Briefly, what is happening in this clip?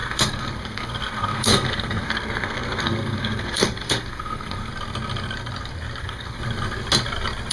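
Earth Wolf and L-Drago Beyblade spinning tops battling in a plastic stadium: repeated sharp clacks as they strike each other and the stadium.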